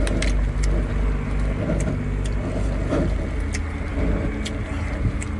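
An engine running steadily with a low drone. Scattered sharp clicks sound over it.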